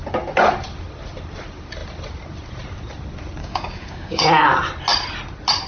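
A spoon knocking and scraping against a ceramic bowl as shredded cheese is scooped out: one sharp knock about half a second in, then several clinks in quick succession near the end.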